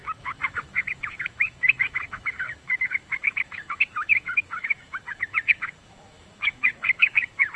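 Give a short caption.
Young yellow-vented bulbul (trucukan) singing.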